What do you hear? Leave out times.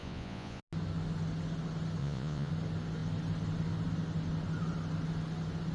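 Steady low mechanical hum with a constant low drone.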